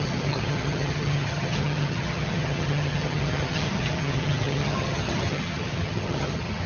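Steady low background rumble with a few faint clicks near the start.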